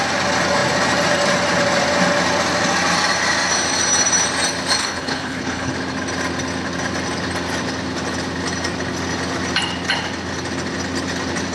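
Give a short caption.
Pillar drill press motor running steadily.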